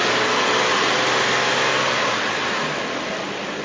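2007 Hyundai Sonata's 3.3 V6 engine running at a raised idle under the open hood, a steady mechanical hum that eases down slightly in the second half.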